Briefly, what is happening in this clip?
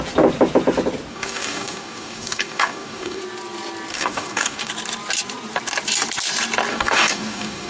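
Small metal parts clicking and clinking in irregular taps as a moped engine's ignition stator plate and its screws are handled and fitted onto the crankcase.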